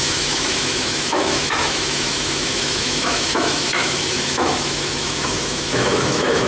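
Onion, mushrooms and lardons sizzling in a frying pan, with a utensil scraping and knocking against the pan several times as they are stirred.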